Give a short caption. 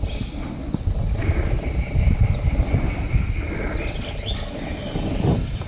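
Steady, high-pitched insect chorus in dry forest.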